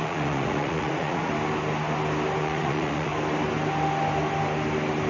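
A steady low hum with an even hiss over it, unchanging throughout, like a fan or air conditioner running in a small room.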